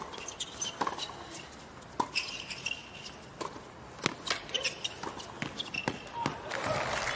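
Tennis rally on a hard court: a string of sharp pops as rackets strike the ball in serve and volley exchanges, with a few short shoe squeaks. Near the end the crowd begins to applaud the point.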